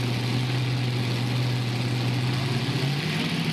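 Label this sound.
tractor engine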